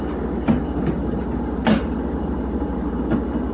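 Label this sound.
juicer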